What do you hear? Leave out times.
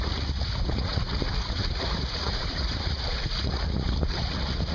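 River water rushing and churning over a shallow bar weir around a kayak being paddled upstream, with wind buffeting the microphone.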